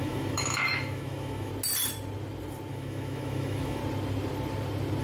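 Metal spoon clinking twice against the steel grinder jar and a glass bowl, about a half and one and a half seconds in, as it is put down. A steady low hum runs underneath.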